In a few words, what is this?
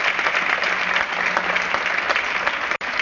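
audience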